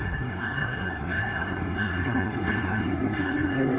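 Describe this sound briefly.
Amtrak ACS-64 electric locomotive pulling a passenger train out of the station, with a steady high electrical whine and a whine rising in pitch as it picks up speed.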